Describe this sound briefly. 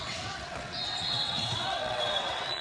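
Gym noise during volleyball play: players' and spectators' voices echoing in a large hall, ball hits and knocks, and about a dozen short, high chirps scattered through it.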